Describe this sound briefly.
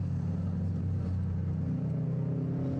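Turbocharged Toyota 2JZ-GE inline-six idling steadily, heard close up from inside the open engine bay.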